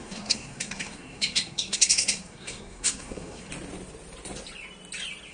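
Pet budgerigars chirping in short, high tweets, mixed with quick clicks, densest about one to two seconds in, and a few brief whistled notes near the end.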